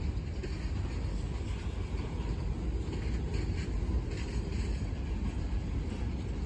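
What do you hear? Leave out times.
Freight cars of a long manifest train rolling steadily past: a continuous low rumble of steel wheels on the rails, with occasional sharper knocks.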